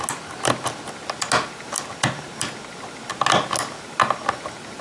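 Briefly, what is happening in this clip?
Hook pick and tension wrench working the pins of a six-pin brass euro cylinder.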